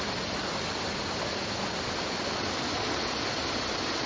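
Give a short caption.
Rushing stream water, a steady even noise, with a thin steady high whine running over it for much of the time.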